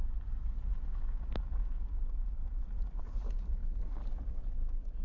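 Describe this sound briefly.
A vehicle driving slowly on a gravel road, heard from inside: a steady low rumble of engine and tyres.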